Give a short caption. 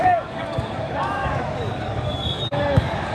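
Indoor volleyball rallies: the ball being served, set and spiked with repeated sharp hits, amid players shouting calls and spectators' voices.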